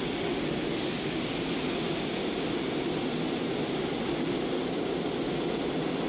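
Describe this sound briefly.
New York City subway train of R62A cars in an underground station: one arrives with a steady rumble and faint wheel squeal.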